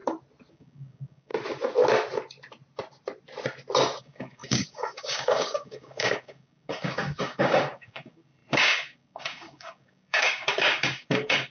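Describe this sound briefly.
Handling noise as a box of trading cards is unpacked: plastic wrapping crinkling and rustling, mixed with small clicks and knocks of cardboard and a tin box. It comes in irregular bursts.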